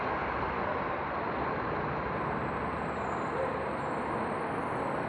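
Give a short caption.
City bus engine running as the bus pulls away.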